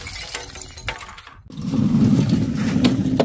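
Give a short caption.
Objects dropped from a height crashing onto paving tiles.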